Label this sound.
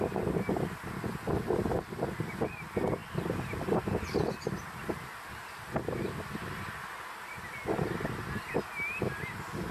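train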